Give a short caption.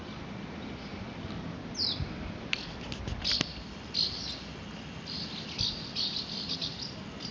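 Swallows twittering.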